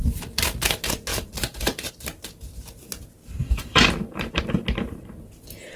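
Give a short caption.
A deck of cards being handled and shuffled.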